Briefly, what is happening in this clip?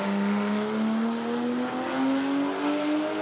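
Porsche 997 GT2 and GT3 flat-six engines accelerating hard, one car after another. Each climbs in pitch through a gear, drops at the upshift and climbs again.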